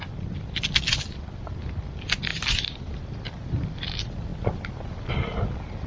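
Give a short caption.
A knife slicing through a fresh cucumber held in the hand: faint, crisp cuts, about six of them at irregular intervals.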